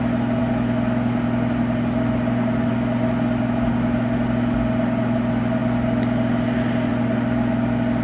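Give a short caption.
A steady low mechanical hum with a few constant tones, unchanging throughout.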